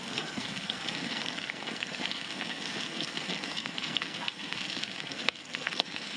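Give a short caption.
Meatballs sizzling in a frying pan, a steady hiss throughout, with mashed potato being stirred and utensils knocking and scraping against the pots now and then.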